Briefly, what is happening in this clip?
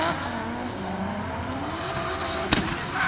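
Drift car engines revving hard, the pitch sweeping up and down again and again, over the hiss and squeal of tyres sliding sideways.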